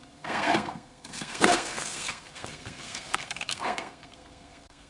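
Motorized touchless paper towel dispenser feeding out a sheet, its motor giving a faint steady whine under several short bursts of paper rustling.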